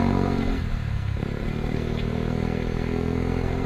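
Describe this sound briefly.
Yamaha Cygnus scooter's single-cylinder engine running under way, with rushing wind.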